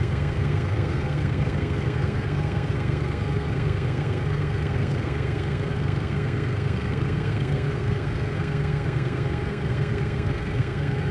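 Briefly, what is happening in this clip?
Steady low engine hum, like a vehicle idling, with a faint steady whine above it that does not change.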